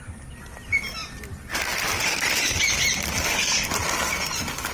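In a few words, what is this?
plastic bag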